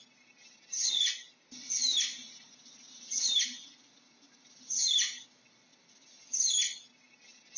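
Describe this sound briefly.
Flying squirrel calling.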